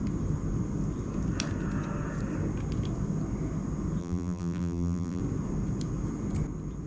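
Steady low rumble of background noise with a thin, high-pitched whine over it, and a few faint clicks of scissors snipping plastic model-kit parts from their sprue.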